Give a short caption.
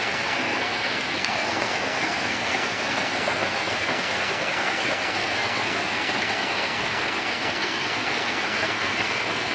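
A small waterfall cascading over boulders and splashing into a rocky pool.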